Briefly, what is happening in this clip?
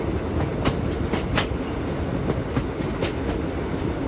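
ScotRail Class 156 diesel multiple unit running at speed, heard from on board: a steady low rumble with scattered sharp clicks throughout.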